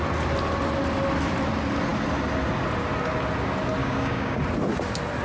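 Steady traffic noise from the road bridge overhead: a constant low rumble of passing vehicles, with a brief louder sound about four and a half seconds in.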